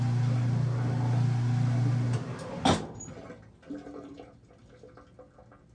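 Kenmore 800 washing machine running with a steady hum that cuts off about two seconds in, followed half a second later by one loud sharp click. Scattered faint ticks and drips follow as the machine falls quiet.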